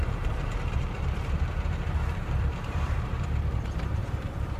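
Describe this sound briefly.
Steady low engine drone and road noise inside the cab of a moving vehicle.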